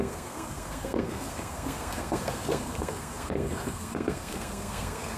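A series of sharp, irregular knocks and clicks, about eight or nine in all, with the loudest about a second in and again near three and a half seconds in.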